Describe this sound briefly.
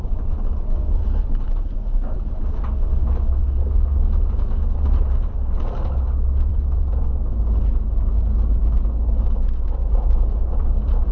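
Bus in motion, heard from the driver's seat: a steady low engine and road rumble, with frequent small rattles and clicks from the vehicle.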